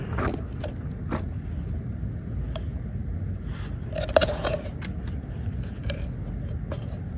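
Handling noise: a low steady rumble with scattered small clicks and scrapes, the loudest a short rustling scrape about four seconds in.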